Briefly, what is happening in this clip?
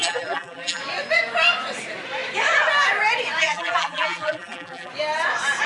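Only speech: voices talking.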